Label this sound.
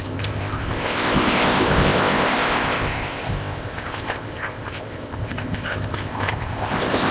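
ocean waves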